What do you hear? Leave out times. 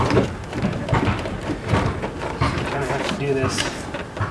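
Hand work on a classic Alfa Romeo's dashboard: irregular clicks, taps and knocks of screws, tools and trim as the dash is unscrewed and loosened.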